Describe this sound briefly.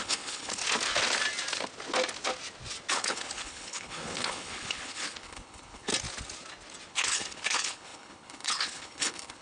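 Dry, stony garden soil being dug through and tossed about.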